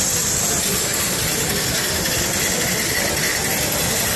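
Small brass twin-cylinder model textile mill engine running on compressed air, amid the steady mechanical din of other running model engines.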